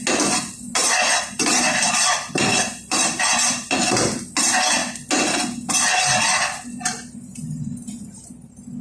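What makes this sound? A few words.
spatula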